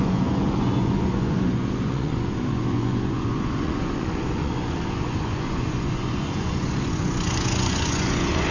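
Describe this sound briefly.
A motor vehicle engine running steadily, with a low rumble and a rush of noise throughout.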